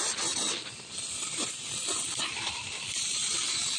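Pump-pressurised garden hose spraying a strong jet of water onto moss trays and plants: a steady hiss, loudest at the very start, easing about a second in and then building again.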